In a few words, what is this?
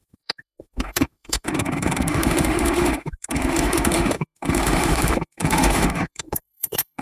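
sewing machine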